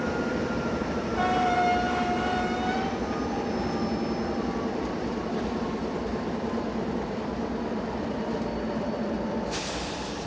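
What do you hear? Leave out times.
Norfolk Southern train moving through a rail yard: the steady rolling noise of the train.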